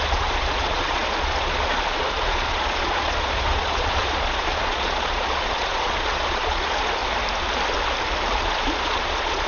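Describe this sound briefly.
Small creek running steadily over shallow rocks and riffles, close to the microphone.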